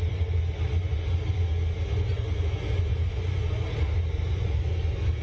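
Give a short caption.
Pink noise test signal played loud and steady through sound-system speaker boxes, heaviest in the deep bass from the subwoofers, as the system is measured and tuned with real-time analysis software.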